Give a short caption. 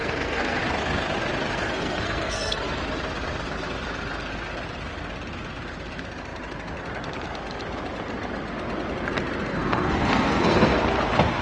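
Motor vehicles on a road.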